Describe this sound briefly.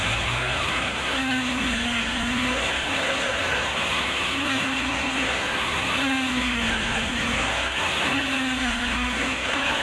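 Tractor-driven Celmak stationary silage chopper running at speed, chopping maize stalks and blowing the chopped silage out of its spout.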